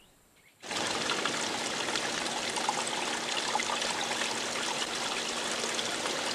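Water running and splashing steadily from a garden fountain, starting abruptly about half a second in.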